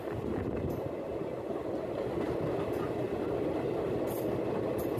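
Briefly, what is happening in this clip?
Express passenger train running at speed, heard from an open coach doorway: a steady rumble of wheels on the rails with scattered sharp clicks.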